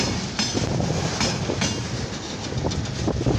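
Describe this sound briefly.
A train rolling on the track: wheels clicking irregularly over rail joints over a low rumble.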